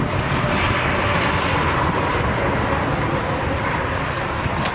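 Wind noise rumbling on the microphone over the steady rush of passing highway traffic, with a truck and trailer going by close toward the end. A brief click sounds near the end.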